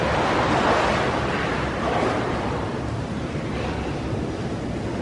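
Pool water splashing and lapping around a swimmer standing in an indoor swimming pool. It is a steady rush of water noise that swells about half a second in.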